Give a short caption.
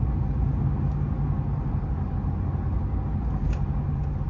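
Ford Crown Victoria Police Interceptor's 4.6-litre V8 heard from inside the cabin while driving.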